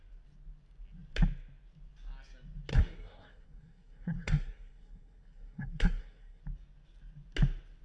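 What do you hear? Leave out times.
Sledgehammer blows on the steel beam of a Keiser sled forcible-entry simulator, driving the beam along its track.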